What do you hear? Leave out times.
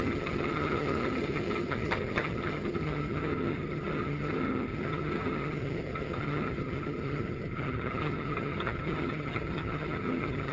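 Desert trophy truck's engine under hard running on dirt, its pitch rising and falling with throttle and gear changes, over a steady rush of wind and road noise.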